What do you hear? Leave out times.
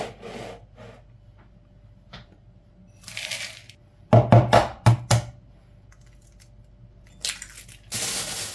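Kitchen handling sounds: scattered knocks and clatters of things set down on the counter.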